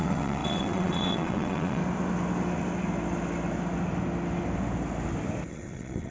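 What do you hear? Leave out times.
Diesel engine of a SANY motor grader running close by with a steady drone.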